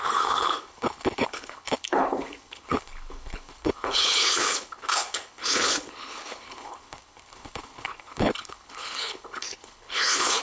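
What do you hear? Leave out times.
A person slurping thick udon noodles and chewing them: several short noisy slurps.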